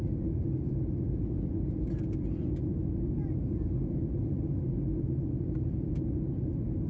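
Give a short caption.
Steady, loud cabin noise of a Boeing 737-8 airliner in flight, heard from a window seat: a deep rumble of the engines and the airflow over the fuselage.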